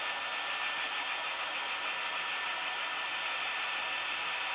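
Handheld hair dryer running steadily, a rush of air with a steady motor whine, stopping suddenly near the end.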